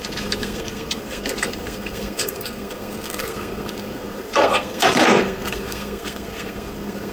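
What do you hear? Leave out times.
Hand-handling noises on a printer's fuser assembly: scattered small clicks and light scrapes as fingers work the thermistors and their wiring. There is a sharp click early on.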